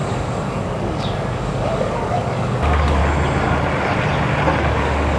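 Low, steady engine drone that gets stronger about three seconds in, over general city background noise, with a few short bird chirps.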